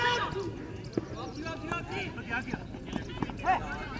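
Men shouting and calling out to one another, with a couple of sharp knocks of a football being kicked about a second in.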